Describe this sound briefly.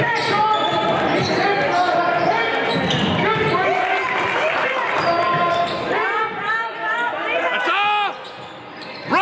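Sound of a basketball game in play in a gym: a crowd talking and calling out.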